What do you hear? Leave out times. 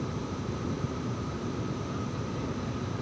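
Electric locomotive standing with its pantograph raised, its cooling blowers and auxiliary machinery running: a steady hum with a faint whine over it.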